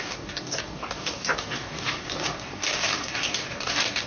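Irregular crackling and clicking from eating a crunchy corn puff snack, with its plastic snack bag rustling; a denser cluster of crackles about three seconds in.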